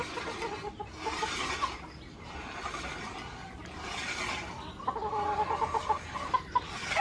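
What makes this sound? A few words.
chicken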